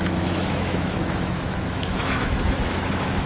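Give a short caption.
Steady low drone of an approaching car ferry's diesel engines, with wind on the microphone.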